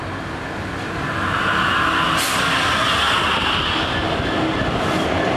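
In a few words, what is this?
freight train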